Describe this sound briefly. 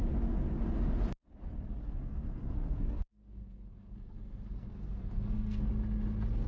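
Pickup truck driving, heard from inside the cab: a steady engine drone with road and tyre rumble. The sound breaks off abruptly several times and resumes.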